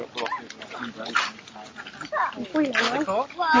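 Voices of people talking as they walk, with a louder drawn-out voice near the end.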